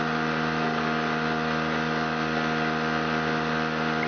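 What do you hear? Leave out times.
Harbor Freight 800-watt 63cc two-stroke portable generator engine running at a steady, unchanging speed.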